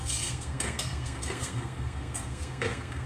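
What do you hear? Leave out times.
Metal spoon scraping and clinking against a stainless-steel pot and frying pan as cooked rice is scooped from the pot into the pan: irregular clinks and scrapes over a steady low hum.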